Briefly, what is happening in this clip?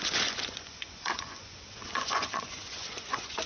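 A plastic bag crinkling and rustling as it is handled, in two spells, with a few single sharp clicks between them.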